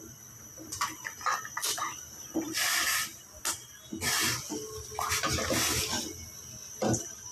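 Metal ladle stirring soup in a stainless steel pot: the broth sloshes in about three swishes, with sharp clinks of the ladle against the pot between them, the last one near the end.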